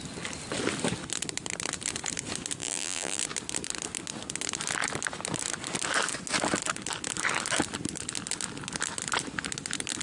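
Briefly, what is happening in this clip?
Wood campfire crackling.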